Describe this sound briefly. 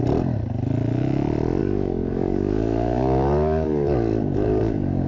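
Dirt bike engine being ridden hard, heard from on board, its revs climbing and dropping again and again as the rider accelerates, shifts and backs off.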